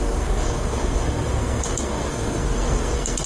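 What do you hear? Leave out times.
Clicking at a computer.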